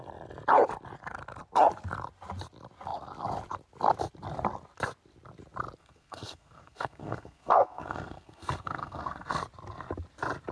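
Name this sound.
dog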